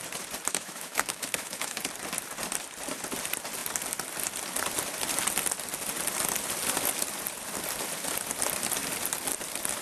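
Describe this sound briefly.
Hailstorm pelting a curved clay-tile roof: a dense, steady clatter of countless small hits.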